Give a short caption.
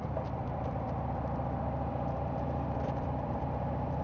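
Harley-Davidson Sport Glide's Milwaukee-Eight 107 V-twin running steadily while riding.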